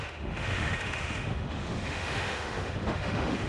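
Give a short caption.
Wind rumbling on a skier's body-worn camera microphone at speed, with skis hissing over groomed snow.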